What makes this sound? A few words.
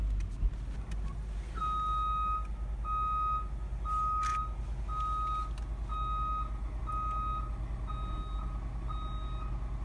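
backup alarm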